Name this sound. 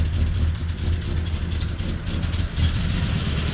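car engine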